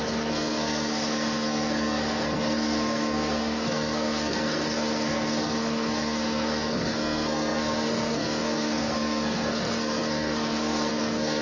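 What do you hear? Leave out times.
A motorboat's engine running steadily at cruising speed, holding an even pitch under the rush of water and spray along the hull.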